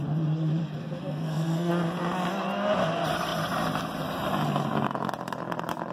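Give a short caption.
Rally car engine accelerating hard through the gears.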